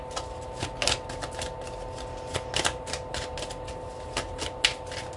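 Tarot cards being shuffled by hand: a run of irregular soft snaps and flicks as the cards slide against each other, stopping shortly before the end.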